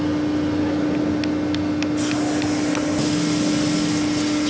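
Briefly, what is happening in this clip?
Steady machine hum.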